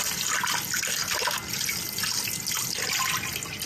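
Kitchen tap running into a steel bowl in a stainless-steel sink, splashing unevenly as hands rub and rinse lobster meat under the stream.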